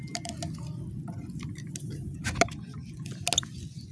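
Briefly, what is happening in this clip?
Handheld camera handling noise: a steady low rumble with scattered clicks and knocks.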